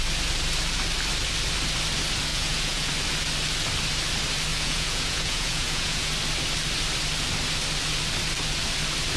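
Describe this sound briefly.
Steady, even hiss with a low hum underneath.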